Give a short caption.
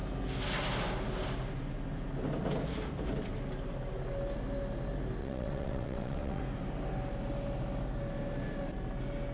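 ASV compact track loader's diesel engine running steadily under load, with a steady hydraulic whine as the bucket lifts. A few brief crashes of rock come as the bucket loads into a steel dump truck bed.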